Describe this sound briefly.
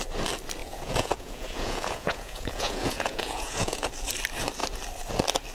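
Close-miked crunching and chewing of crumbly, powdery frozen ice: a continuous run of crisp bites and crackling chews.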